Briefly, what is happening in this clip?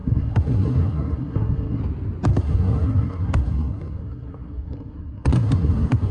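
Fireworks display.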